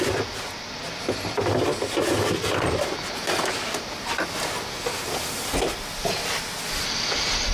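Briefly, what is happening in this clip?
Hard plastic tool cases and PEX crimping tools being handled: irregular clacks, knocks and rattles with some rustling.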